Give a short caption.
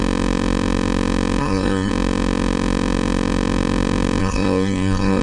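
Steady electrical hum with a buzzing stack of overtones, unchanging throughout: noise on the audio track of an analog FPV video recording rather than any sound from the flight.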